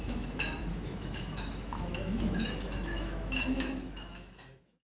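Forks, knives and spoons clinking and scraping on china plates at a meal table, many short light clinks, over a low murmur of voices. The sound fades out about four and a half seconds in.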